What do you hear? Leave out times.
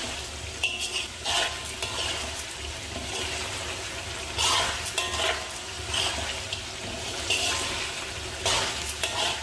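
A metal spatula stirring and scraping mutton pieces in thick masala against a metal wok, in quick irregular strokes, over a steady frying sizzle as the gravy is cooked down.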